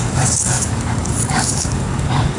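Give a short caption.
A micro bully dog panting quietly.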